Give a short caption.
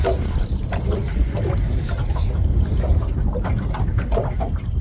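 Wind rumbling on the microphone in open air over the water, uneven and constant, with scattered light clicks and brief snatches of a voice.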